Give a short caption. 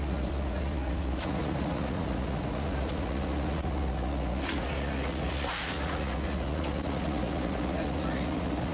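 Fishing boat's engine running with a steady low drone while underway.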